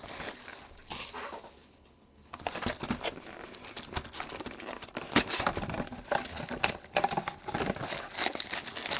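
Plastic shrink wrap crinkling and a cardboard trading-card box being handled and opened, a dense crackly rustle with many small clicks that stops near the end.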